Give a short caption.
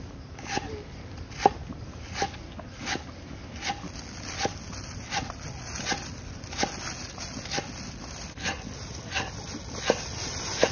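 Cleaver chopping lemongrass into thin slices on a round wooden chopping board.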